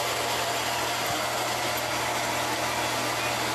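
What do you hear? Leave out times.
Steady whir of rushing air from a motor-driven fan or blower, with a constant low hum underneath, unchanging throughout.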